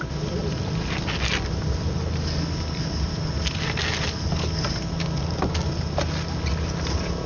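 Outdoor ambience on the water: a steady low rumble of wind and water, with a few soft rustles and light knocks as water-lily stems are handled in a wooden boat.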